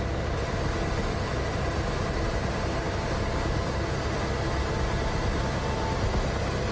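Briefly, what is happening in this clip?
Steady engine noise of an aircraft heard from on board: a constant low rumble with a few steady tones over it.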